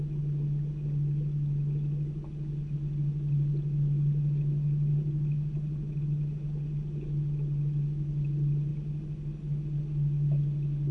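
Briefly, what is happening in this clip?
A small boat's motor running at a steady, low cruising speed, a constant low drone.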